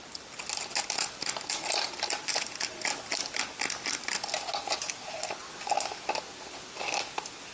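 Pencil scratching on a rough plastered wall in many short strokes, a few a second, as tick marks are drawn against a tape measure.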